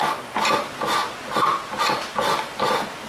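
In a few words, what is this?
rod wrapping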